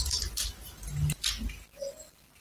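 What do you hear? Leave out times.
Cockatiel moving through a potted palm, rustling the fronds: a busy run of faint crisp crackles and clicks.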